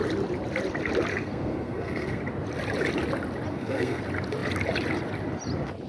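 Steady wind noise on the microphone with floodwater sloshing.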